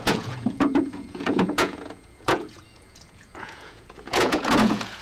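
Water being scooped out of a fish tank with a plastic jar: sharp knocks of the plastic against the water and the tank, with splashing, then a longer rush of water about four and a half seconds in as a scoopful is thrown out.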